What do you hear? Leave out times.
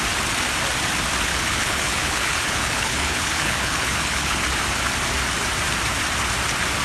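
Fountain jets splashing steadily into a tiled pool: a continuous rush of falling water.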